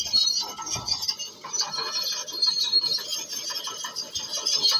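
Komatsu D155A crawler bulldozer on the move, its steel tracks squealing and grinding with a steady high squeal over scraping and low knocks.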